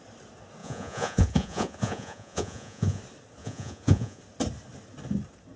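Irregular knocks and clicks of objects being handled, with two heavier thumps.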